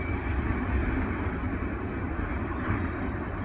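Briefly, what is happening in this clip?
Freight train rolling past, a steady rumble of wheels on rail that slowly fades.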